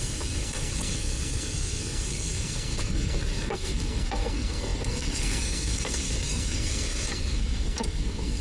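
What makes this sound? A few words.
panel handling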